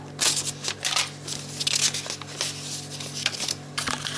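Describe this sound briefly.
Paper rustling and crinkling as an envelope is handled and opened and a folded letter is pulled out and unfolded, in many short irregular crackles. A steady low hum runs underneath.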